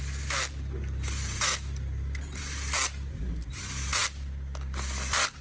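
Cordless drill with a long extension and socket running on the valve cover bolts of a BMW N57 six-cylinder diesel. The motor hums steadily with brief pauses, and a short hissing, rattling burst comes about once a second.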